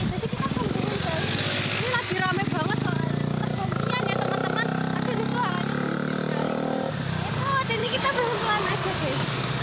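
A motorbike engine running close by, rising in pitch over the first two seconds, then holding steady before cutting off about seven seconds in.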